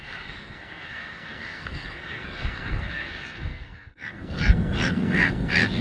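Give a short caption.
A continuous chorus of many waterbirds calling at once, a dense chatter of overlapping harsh calls with occasional low thumps.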